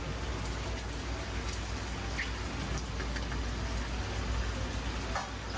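Diced chicken and garlic sizzling in a frying pan over a gas burner: a steady, dense hiss over a low rumble. A few light clicks and taps come through about halfway and again near the end.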